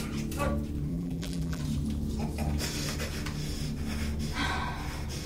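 A man's muffled breathing and grunts through a hand held over his mouth, with rustling and the rub of tape as his mouth is taped shut, over a steady low drone.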